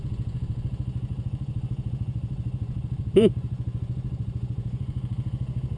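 Honda TRX 350 FourTrax ATV's single-cylinder four-stroke engine idling with an even, rapid putter. About three and a half seconds in, one short, loud pitched call cuts across it.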